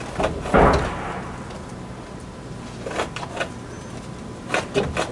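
A pencil tracing a curve around a round plastic cap held on a wooden board: a knock on the board about a second in, then faint scratching and a few light taps.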